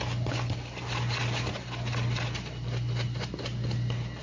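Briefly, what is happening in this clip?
Paintbrush dabbing and scrubbing paint onto a cardboard egg carton: many small, irregular scratchy taps, over a steady low hum.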